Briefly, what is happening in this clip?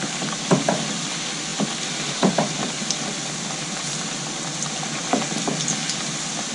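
Onion pakoras deep-frying in hot oil in a steel kadhai: a steady sizzle, with a few short clicks as a wooden spatula turns them over.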